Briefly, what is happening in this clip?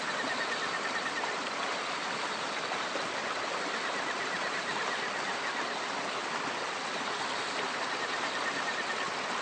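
Mountain creek rushing over rocks in a small cascade.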